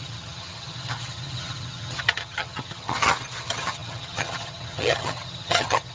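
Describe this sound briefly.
Rustling and clicking as a black fabric gear pouch is handled and items are packed into it.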